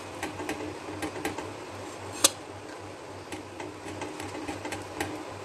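Metal spoon spreading butter on a sandwich on a tawa griddle: scattered light clicks and scrapes, with one sharper click about halfway through, over a steady low hum.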